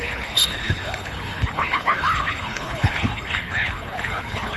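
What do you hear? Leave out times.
Background chatter of several people: spectators and young players talking and calling out on the sideline and pitch, with no voice standing out. Scattered short low thumps run under the voices.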